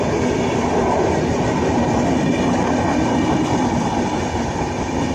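Express train's passenger coaches passing at speed: a steady, loud rumble of wheels running over the rails, swelling a little about half a second in and easing again near the end.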